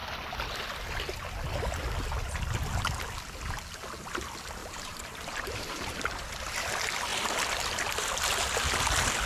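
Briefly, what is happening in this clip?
Sea waves washing on the shore, with wind buffeting the microphone.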